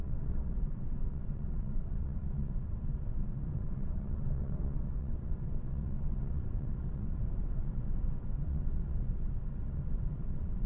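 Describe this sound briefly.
Lexus LC 500 Convertible cruising steadily with the roof down, heard from the driver's seat: a steady low rumble of wind, tyre and engine noise with no revving.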